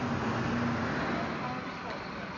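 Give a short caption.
Town-street ambience: road traffic running and people talking in the background.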